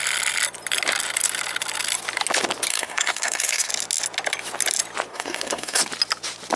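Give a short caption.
Metal hand tools and bolts clicking, clinking and scraping.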